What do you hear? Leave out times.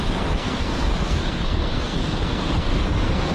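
Whitewater rapids on the French Broad River rushing steadily and loudly, with buffeting on the microphone.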